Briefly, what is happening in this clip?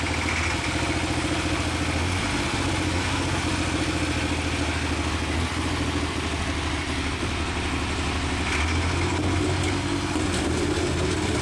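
Diesel super stock pulling tractor's engine running just after its first start of the season. It is loud and steady.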